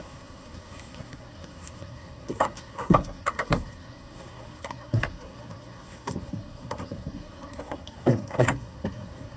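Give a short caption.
Clicks and knocks of a chrome shower arm and escutcheon being handled and screwed into a brass drop-ear elbow, in a few short bunches with quieter gaps between.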